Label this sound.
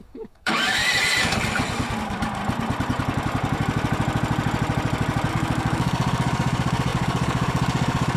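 sawmill engine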